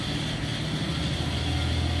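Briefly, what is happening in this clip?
KiHa 47 diesel railcar pulling away from a station.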